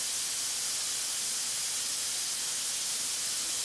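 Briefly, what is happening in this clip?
Chicken drumsticks sizzling in hot frying grease in a skillet: a loud, steady hiss.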